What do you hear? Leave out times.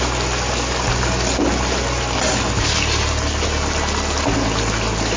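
Paneer cubes slid into a pan of simmering masala gravy, the gravy bubbling steadily, with a steel ladle clinking against the pan a few times as it moves the pieces.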